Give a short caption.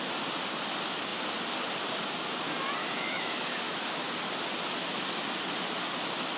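Small waterfall pouring into a rocky stream pool: a steady, even rush of water.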